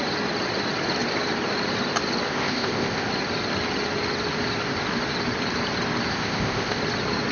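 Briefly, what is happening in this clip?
Crickets chirping in a steady high-pitched night chorus, with a steady low hum and faint hiss underneath.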